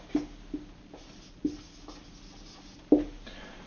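Dry-erase marker writing on a whiteboard: the tip taps against the board four times, each tap ringing briefly in the board, the loudest a little after three seconds in, with faint strokes of the marker between.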